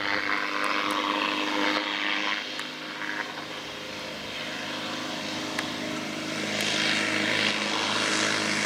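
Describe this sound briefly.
Light propeller aircraft, a high-wing microlight, flying low past with its engine running steadily.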